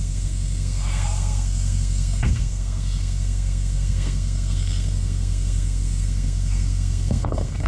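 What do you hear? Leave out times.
A steady low engine hum runs throughout.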